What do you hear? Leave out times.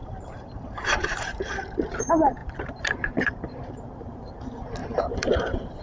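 Bicycles being ridden on pavement: a scatter of sharp clicks and knocks from the bikes, with faint voices now and then.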